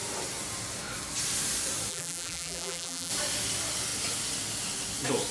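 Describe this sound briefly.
Meat sizzling on a yakiniku grill.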